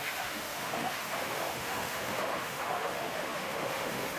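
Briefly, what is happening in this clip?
Pressure washer wand blasting a high-pressure water jet onto a dump truck's chassis and metal fuel tank: a steady hiss of spray.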